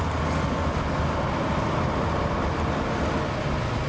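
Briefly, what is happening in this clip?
Bus engine running under way, heard from inside the bus, with road noise and body rattle. The engine note shifts up and down in pitch, and a few sharp clicks and knocks come through.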